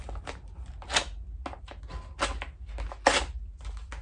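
A small knife slitting open a kraft paper mailing envelope: several short cutting strokes through the paper, the loudest about three seconds in.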